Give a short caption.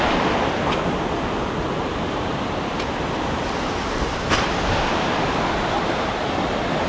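Ocean surf washing in and out over the shallows, a steady rushing hiss.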